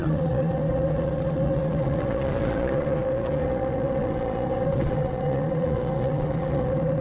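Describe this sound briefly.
City bus driving, heard from inside the passenger cabin: a steady engine and road hum with a whining tone on top.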